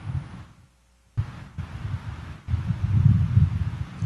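Low, muffled rumbling and knocking in three bursts: one at the start, one about one and a half seconds in, and the loudest from about two and a half seconds on. Each begins suddenly, with dead silence between them.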